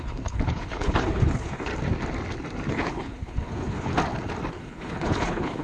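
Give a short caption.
Wind buffeting the microphone over the rumble of a Specialized Kenevo mountain bike's tyres rolling down a dirt and gravel trail, with frequent knocks and rattles as the bike goes over rocks and roots.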